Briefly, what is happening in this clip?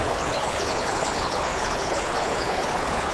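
Steady rush of flowing river water.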